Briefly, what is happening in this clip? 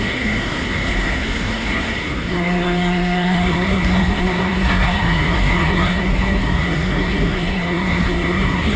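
Race car engine heard from inside its stripped, roll-caged cabin at speed.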